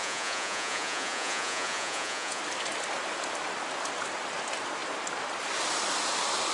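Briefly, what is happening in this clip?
Fast water rushing through a narrow rock channel.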